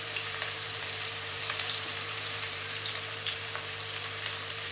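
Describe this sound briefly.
Chopped spring onion whites sizzling in hot oil in a nonstick karahi, stirred with a silicone spatula, with a steady crackle of small pops as they are lightly fried. A low steady hum runs underneath.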